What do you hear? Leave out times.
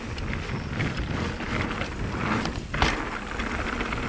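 Mountain bike riding a dry, stony dirt trail: tyres crunching and hissing over grit and loose stones, with the bike rattling and knocking over bumps and wind rumbling on the camera microphone.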